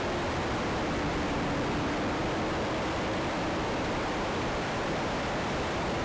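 Wind blasting the microphone of an onboard camera on a Yamaha R1 motorcycle riding at speed: a loud, steady hiss that covers almost everything. Beneath it is the engine's faint, steady drone.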